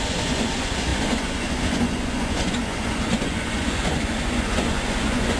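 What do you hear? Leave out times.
GBRf Class 73 electro-diesel locomotive 73204 running with yellow de-icing GLV vans past the listener.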